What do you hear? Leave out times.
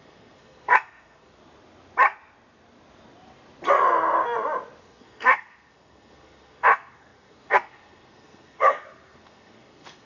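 A dog barking.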